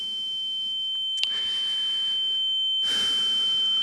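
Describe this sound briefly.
A steady high-pitched ringing tone fades in from silence and holds.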